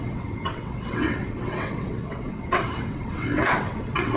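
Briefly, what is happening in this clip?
Paintbrush dabbing and scrubbing oil paint onto a canvas panel.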